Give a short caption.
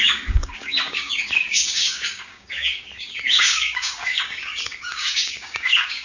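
Several budgerigars chattering and warbling without pause, a dense mix of short chirps and squawks.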